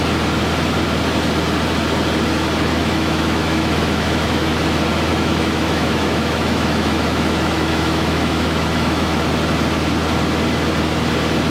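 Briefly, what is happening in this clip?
Aero Boero AB-115's four-cylinder Lycoming engine and propeller running steadily in flight, heard from inside the cabin as a loud, even drone.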